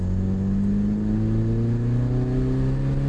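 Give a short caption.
Chrysler 2.4-litre four-cylinder with its muffler cut off, running straight-piped: it pulls through the gears, revs climbing and dropping at two gear changes.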